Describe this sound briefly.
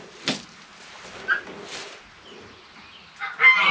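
Chickens vocalising in the pen: a few short clucks.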